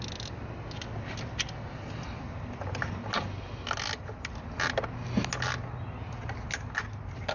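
Scattered clicks and rattles of hands handling plastic electrical connectors, hoses and wiring in an engine bay, the sharpest snaps about three and a half and seven seconds in.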